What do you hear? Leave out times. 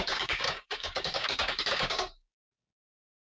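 Typing on a computer keyboard.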